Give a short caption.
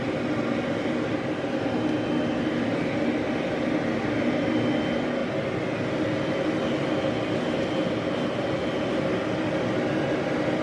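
Dog grooming blow dryer running steadily, air rushing from its hose with a constant whirring hum as a poodle puppy's coat is dried.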